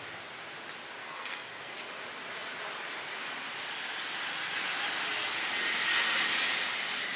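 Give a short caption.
Roadside food stall ambience: traffic noise from the street with a few passing swells, and scattered sharp clicks and knocks.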